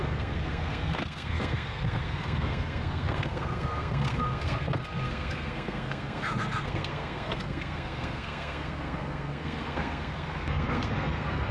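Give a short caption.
Steady low drone of nearby motor traffic and engines, with a faint intermittent high tone over it. Occasional sharp knocks and rustles come from handling the wire-framed mesh tent and setting a block down.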